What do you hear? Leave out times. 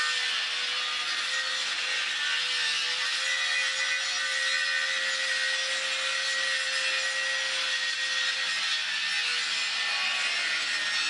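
Handheld circular saw running continuously through a long cut in a plywood sheet, its whine wavering slightly in pitch.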